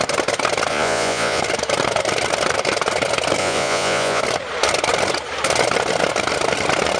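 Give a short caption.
Kamov Ka-26 helicopter's Vedeneyev M-14V-26 nine-cylinder radial piston engine cold-starting hard on compressed air.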